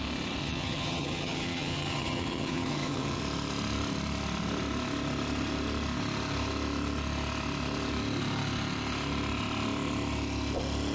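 Small Mercury four-stroke outboard motor running at a steady speed, pushing a kayak along, with the rush of water from its wake.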